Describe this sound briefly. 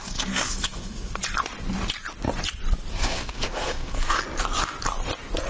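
Biting and chewing frozen fruit close to a clip-on microphone: a steady run of sharp crunching clicks.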